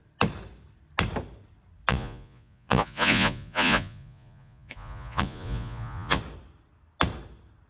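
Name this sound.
brake drum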